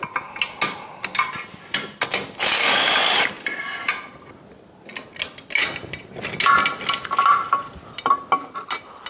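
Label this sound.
cordless drill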